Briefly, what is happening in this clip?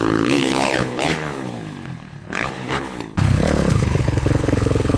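Motocross bike engine revving, its pitch rising and falling several times during jumps.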